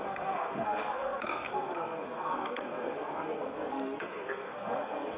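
Indistinct background conversation, with three sharp clinks spread through it, the loudest about one and a half seconds in.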